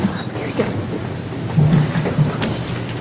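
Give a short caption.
Low room noise of people getting up and moving about: scattered footsteps and small knocks.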